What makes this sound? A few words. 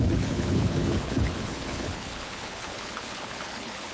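rain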